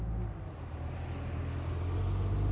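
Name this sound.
heavy vehicle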